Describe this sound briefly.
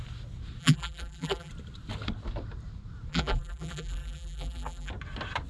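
Clicks and knocks of fishing gear being handled on a bass boat's deck.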